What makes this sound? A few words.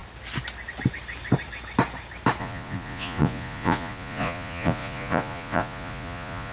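food chopping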